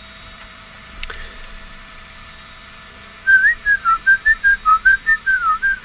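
A person whistling a short wavering tune of quick notes, starting about three and a half seconds in, over a faint steady hum.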